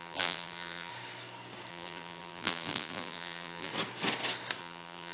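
Scissors cutting the packing tape on a cardboard box: a scattering of sharp, irregular snips and clicks.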